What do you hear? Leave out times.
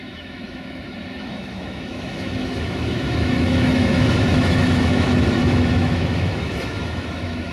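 Siemens Taurus ES64 U2 electric locomotive running light past at low speed.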